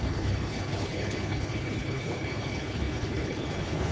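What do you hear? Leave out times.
Steady low rumble of outdoor urban background noise, such as distant traffic or aircraft, with no clear single event.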